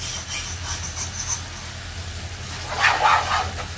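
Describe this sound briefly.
Wooden spatula stirring and scraping roasted semolina into bubbling caramelised sugar syrup in a non-stick pan, with a sizzle under it and a few sharp knocks of the spatula against the pan.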